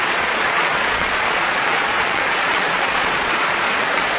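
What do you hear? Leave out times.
A crowd applauding.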